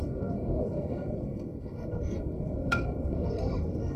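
A metal baseball bat hits a pitched ball once, about three seconds in, with a sharp ping that rings briefly. People talk in the background.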